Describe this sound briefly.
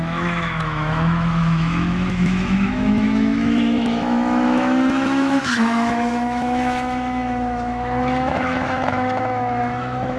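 Small hatchback car engines revving hard while drifting, the pitch rising and falling again and again, with tyres squealing on the tarmac.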